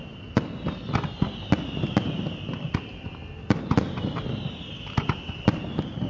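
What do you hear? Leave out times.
Daytime fireworks going off: irregular sharp bangs of bursting shells.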